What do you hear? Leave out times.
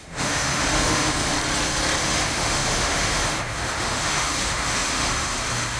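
Motorcycle engine running steadily at riding speed, with a wash of wind and road noise.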